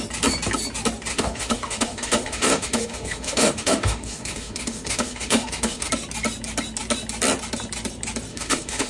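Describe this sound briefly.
Glass lab beakers clinking and knocking together, with liquid pouring and sloshing and quick squirts of a trigger spray bottle rinsing a white slurry from one beaker into another.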